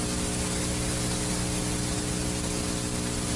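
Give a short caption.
VHS tape playback noise: a steady hiss with a low mains hum under it, unchanging throughout.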